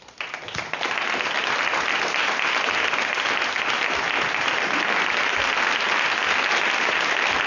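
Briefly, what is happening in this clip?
Theatre audience applauding.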